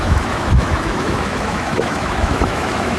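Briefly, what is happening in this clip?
Small mountain brook babbling over rocks: a steady rushing and trickling of water.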